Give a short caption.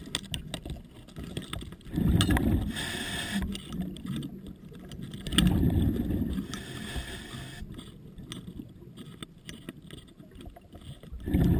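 Scuba diver breathing through a regulator underwater.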